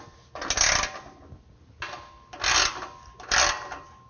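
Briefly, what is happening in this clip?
Ratchet clicking in about six short spells as M12 bolts are run down and tightened, fastening a steel bull bar to its mounting brackets.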